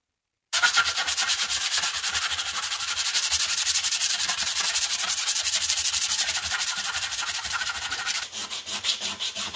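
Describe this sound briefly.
Sandpaper (P150 grit) rubbed by hand in rapid back-and-forth strokes over a flat brass plate from a 1918 Siemens-Schuckert toaster.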